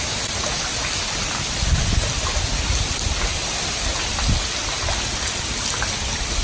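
Small ice pellets and rain falling steadily, pattering on a concrete pool deck and lounge chairs, with scattered light ticks of pellets hitting. A few low thumps sound on the microphone.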